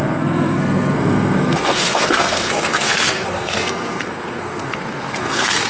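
A steady low hum for about the first two seconds, then a horse wading in shallow floodwater, splashing with its steps several times.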